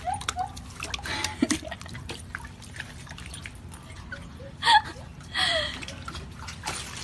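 Water sloshing and dripping as a corgi wades and paddles in a shallow garden pond, with scattered small splashes and two short louder sounds a little past the middle.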